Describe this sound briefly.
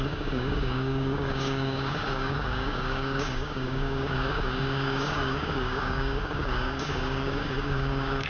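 Racing jet ski engine running flat out at near-steady high revs, with small dips in pitch, over the loud hiss of spray and rushing air.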